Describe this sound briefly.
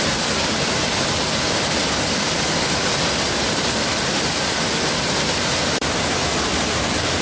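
Steady rushing of a waterfall pouring onto rocks and its rocky stream, a continuous noise with no rhythm.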